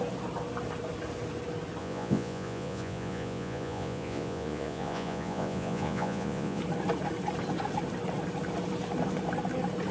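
Liquid flavouring poured from a can into the hopper of an Emery Thompson 12-quart batch freezer, over a steady low hum.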